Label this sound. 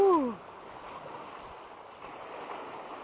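waves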